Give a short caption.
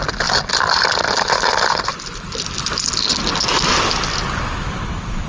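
Clear plastic tackle box being opened and rummaged by hand.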